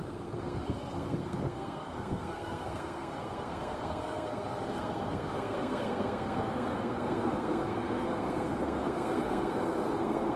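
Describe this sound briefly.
Airbus A330-300 airliner's jet engines through final approach, touchdown and rollout on the runway.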